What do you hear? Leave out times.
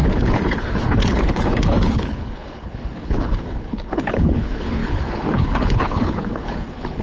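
Mountain bike descending a dirt forest trail: tyres rolling and skidding on loose dirt, with constant rattling and clattering from the bike over roots and bumps and wind buffeting the action-camera microphone.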